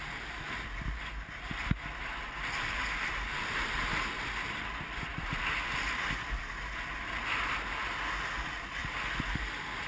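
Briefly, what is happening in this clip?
Skis hissing and scraping over packed snow, with wind rumbling on the microphone of a body-worn camera.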